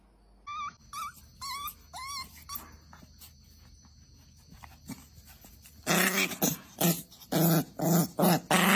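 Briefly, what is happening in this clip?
Dogs vocalising.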